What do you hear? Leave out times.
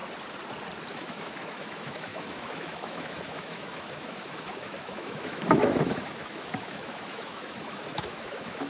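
Shallow snowmelt creek running steadily over rocks. A few splashes and knocks stand out.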